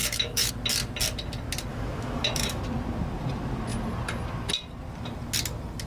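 Socket ratchet clicking in short, irregular runs with a few metal clinks, as new ARP bolts are run in and tightened.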